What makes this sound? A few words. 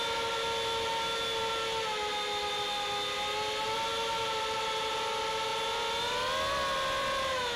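drone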